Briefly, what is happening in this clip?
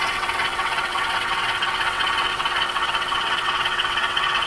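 HO scale model switcher slowly shoving a cut of hopper cars over the layout's track, giving a steady light rattle of wheels on rail with a few sharp clicks.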